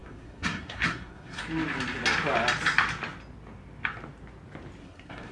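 Knocks, clacks and a stretch of scraping as a screen-printing screen frame is handled and slid into a flatbed screen-printing press, with a last sharp knock near the end.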